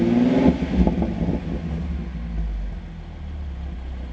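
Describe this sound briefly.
2017 Ford Mustang 3.7-litre V6 through a Roush axle-back exhaust, revved in place.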